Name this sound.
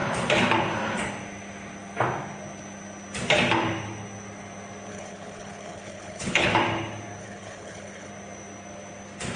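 food extruder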